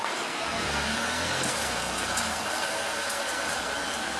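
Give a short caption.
1971 Hoover Junior 1354A upright vacuum cleaner switched on.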